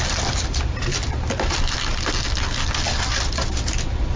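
A cardboard trading-card hobby box (2021 Panini Contenders Football) being opened by hand: a run of short rustles, crinkles and light taps as the lid and flaps are handled and the foil-wrapped packs inside are reached for.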